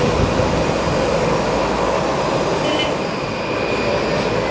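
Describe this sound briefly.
Airbus C295M's two turboprop engines running steadily.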